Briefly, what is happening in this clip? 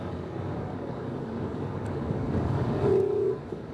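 Mazda MX-5 RF's 2.0-litre four-cylinder engine under load at steady high revs.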